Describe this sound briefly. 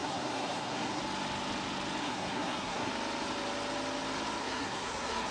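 Motor vehicle engine running, its pitch slowly rising and falling; the sound starts and cuts off abruptly.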